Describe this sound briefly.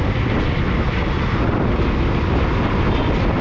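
Steady wind rush and low road rumble of a moving motorcycle, heard through a helmet-mounted GoPro Hero12's microphone.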